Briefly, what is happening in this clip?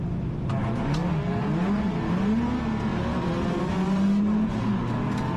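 Bilcross race car heard from inside the cabin.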